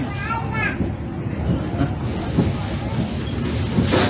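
Passengers' voices, children's among them, heard mostly in the first second, over the steady low rumble of a passenger train pulling slowly away.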